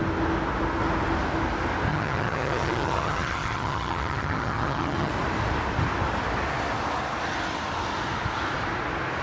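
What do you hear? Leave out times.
Twin turbofan engines of an Airbus A330 at takeoff thrust through the takeoff roll and liftoff.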